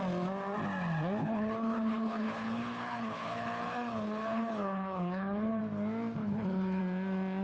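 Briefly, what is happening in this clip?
Classic Lada rally car's four-cylinder engine revving hard and held high as the car slides sideways, the revs dipping briefly a few times, with tyres scrabbling over a loose, dusty surface.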